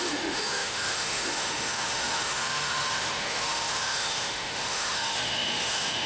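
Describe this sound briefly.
Arc welding crackling steadily, the continuous frying noise of a stick welder at work on steel.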